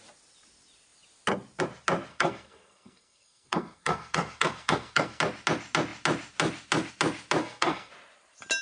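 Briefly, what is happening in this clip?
Hammer driving nails through wooden roof planks into a wooden pigeon house.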